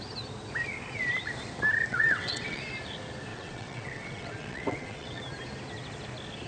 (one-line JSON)
{"title": "Mooste lake, Põlvamaa", "date": "2011-05-08 04:00:00", "description": "Dawn chorus, early May, south Estonia, Sony M10", "latitude": "58.16", "longitude": "27.18", "altitude": "38", "timezone": "Europe/Tallinn"}